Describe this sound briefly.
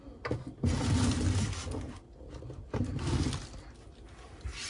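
Handling noises at a kitchen counter: paper rustling and scraping.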